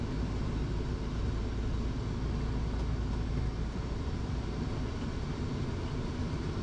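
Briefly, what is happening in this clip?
Scania truck's diesel engine running steadily under way, with road noise, heard from inside the cab.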